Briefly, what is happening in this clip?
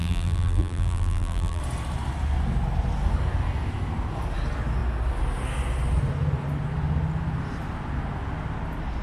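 Road traffic on a town high street: cars running and passing, a steady street noise.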